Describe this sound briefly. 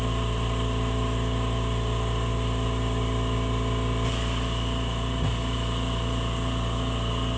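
Oxy-propane torch burning steadily, heard as a continuous low hum with a faint hiss while its flame is held against a test sample.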